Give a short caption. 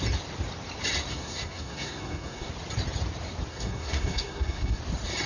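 Wind gusting, with scattered light metallic clinks and ticks at irregular intervals.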